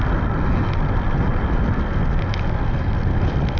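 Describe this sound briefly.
Steady wind rumble on the microphone of a bike-mounted camera, with road bike tyres rolling on asphalt.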